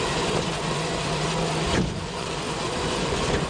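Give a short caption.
Steady driving noise heard from inside the cabin of a moving Twike electric three-wheeler.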